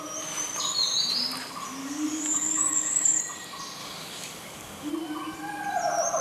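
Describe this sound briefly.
Forest birds singing.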